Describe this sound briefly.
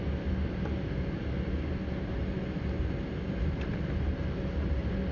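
Cabin noise inside an Embraer 190 airliner taxiing, its two GE CF34 turbofans running at taxi power over a steady low rumble from the airframe and wheels.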